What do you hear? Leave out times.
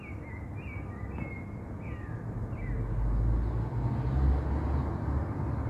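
An animal calling outdoors at night.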